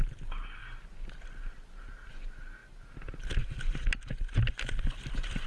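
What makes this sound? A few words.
fish splashing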